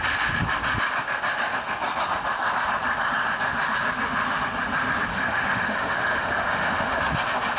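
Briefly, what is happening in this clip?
Two steam tank locomotives hauling a long train of open goods wagons, a steady running noise of engines and wagons on the rails that grows gradually louder as the train approaches.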